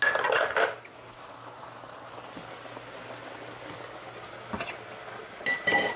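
Dishes and utensils being handled in a kitchen, clattering about half a second in and clinking with a short ring about five and a half seconds in, over a steady low hum.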